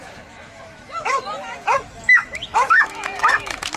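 A dog barking in short excited barks, starting about a second in and coming every half second or so, one a higher yip about halfway.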